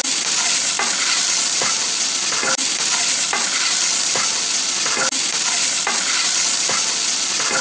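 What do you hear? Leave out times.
Onion and masala frying in oil in a metal kadai, a steady sizzle, with a metal spoon stirring and scraping and knocking against the pan again and again.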